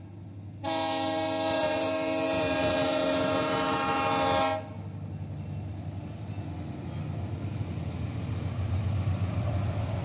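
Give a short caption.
Ferrovalle diesel freight locomotive's multi-tone air horn sounding at a grade crossing.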